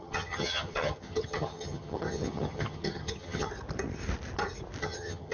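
Metal fork scraping and clinking against a ceramic plate as leftover noodles are gathered, in a rapid, irregular run of sharp clicks and scrapes.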